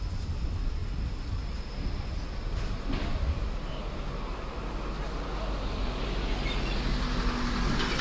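Street traffic with a box truck driving past: its engine and tyre noise build to their loudest about seven and a half seconds in, over voices of people nearby.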